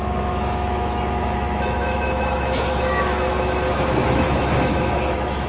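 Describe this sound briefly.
Inside a Hong Kong MTR M-Train carriage at a platform: the train's equipment hums steadily with several held tones.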